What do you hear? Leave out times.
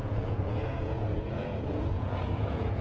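Several dirt-track modified race cars' V8 engines running on the oval, a loud steady drone of overlapping engine notes that shift as the cars go around.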